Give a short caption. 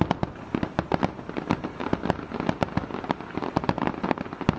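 Fireworks display.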